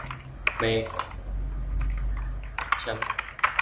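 Computer keyboard typing: a quick run of separate keystrokes as a line of code is entered.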